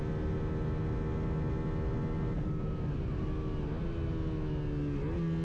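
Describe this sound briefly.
Suzuki SV650 race bike's 645 cc V-twin engine running hard at high revs.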